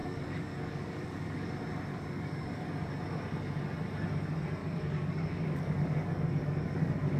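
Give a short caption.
Steady low electrical hum with fan-like noise from the running off-grid power system.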